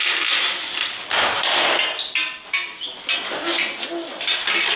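Irregular metallic knocks and clicks of bicycle repair work on a rear wheel held in a repair stand, a dozen or so sharp hits spread unevenly.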